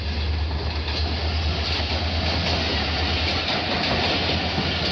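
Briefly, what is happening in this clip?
Pakistan Railways diesel locomotive ZCU-30 and its passenger coaches passing at speed.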